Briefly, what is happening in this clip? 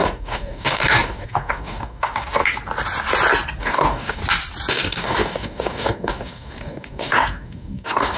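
Paperboard brush boxes being handled as acrylic brushes are slid out of their packaging: an irregular run of light scrapes, rustles and taps of cardboard.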